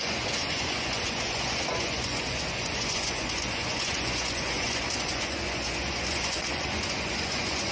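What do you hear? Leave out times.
Stick (shielded metal arc) welding arc crackling steadily as a vertical weld is run along a steel plate seam, with a few louder pops here and there. This is the final finishing pass on the joint.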